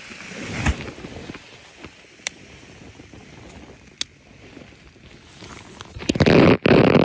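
Handling noise of a phone microphone: faint rustling and a few clicks, then from about six and a half seconds in loud scraping and rubbing as the phone is pressed against fabric.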